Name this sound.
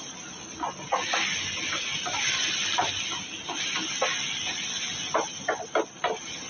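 frying pan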